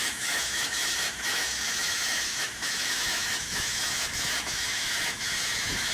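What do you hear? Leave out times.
Electric arc welding on heavy steel: a crackling arc over a steady background noise.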